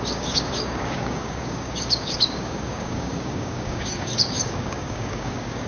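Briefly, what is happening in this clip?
Japanese tit singing.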